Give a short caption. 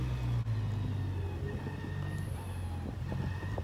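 Jonway YY350-9a motorcycle's engine running at low speed, a steady low hum, as the bike rolls slowly in traffic.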